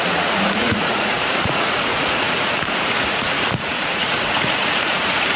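Steady rain falling, a constant hiss with a few sharp drips ticking through it.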